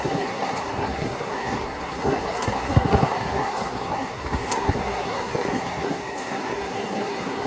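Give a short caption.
Steady rumble and rattle of a moving vehicle, heard from on board.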